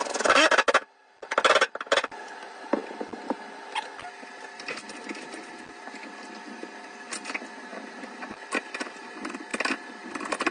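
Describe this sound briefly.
Chrome urinal flush valve being fitted and tightened by hand: scattered metal clicks, taps and scrapes, with a steady hum underneath.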